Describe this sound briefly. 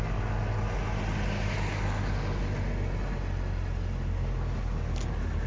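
Steady engine drone and road noise inside a truck's cab at highway speed.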